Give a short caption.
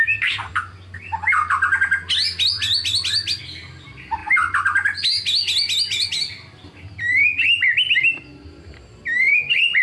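White-rumped shama (murai batu) singing.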